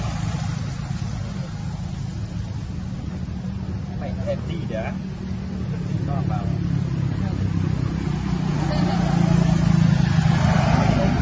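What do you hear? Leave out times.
Outdoor background of indistinct voices over a steady low engine hum.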